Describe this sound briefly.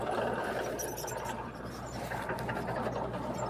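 Small crawler bulldozer's diesel engine running steadily under load as it pushes soil, with scattered clanks and rattles over the engine noise.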